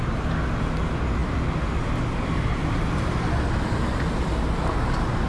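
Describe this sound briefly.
Street ambience dominated by a steady low engine rumble, like traffic or an idling vehicle.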